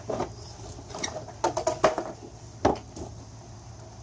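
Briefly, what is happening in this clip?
Irregular knocks and clunks as a wooden board, levered down under a car's sill, presses on a motorcycle tire's sidewall to break the bead loose from the rim.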